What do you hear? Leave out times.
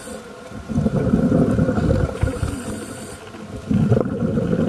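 Underwater diver breathing through a demand regulator.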